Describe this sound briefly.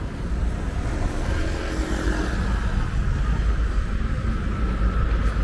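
City street traffic: cars passing with a steady low rumble.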